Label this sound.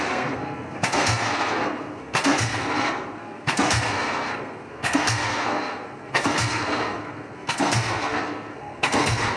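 pile driver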